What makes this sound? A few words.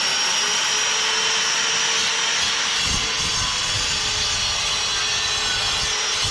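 angle grinder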